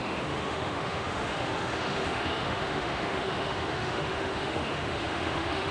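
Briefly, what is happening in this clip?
Diesel locomotives of an approaching CSX freight train running steadily in the distance: a low, even rumble with a faint steady hum.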